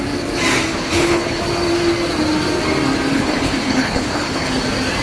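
Coin-operated kiddie carousel ride running: a steady mechanical hum with a faint high whine.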